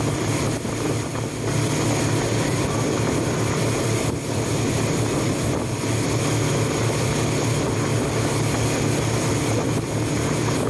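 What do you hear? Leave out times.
Speedboat's engine running steadily under way, a continuous low drone, with wind rushing past the boat.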